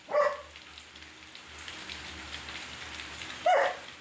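Basset hound whining in two short cries, a brief one about half a second in and a louder, falling one near the end, with a faint steady hiss between them.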